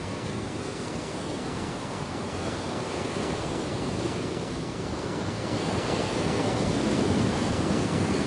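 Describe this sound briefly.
Heavy ocean surf breaking over a reef, a continuous rushing wash with wind on the microphone.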